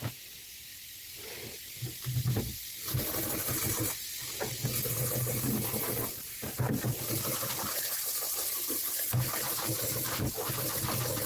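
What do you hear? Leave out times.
A wire brush scrubbing a rusty steel knife blade in a tub of liquid, a wet rasping scratch that stops and starts as the rust and sludge are worked off.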